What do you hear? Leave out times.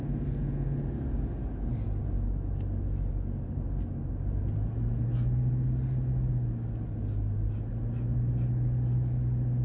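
Car interior noise while driving: a steady engine hum and road rumble heard from inside the cabin, the engine's pitch shifting up and down several times.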